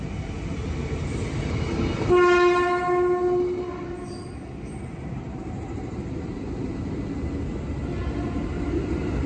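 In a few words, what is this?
train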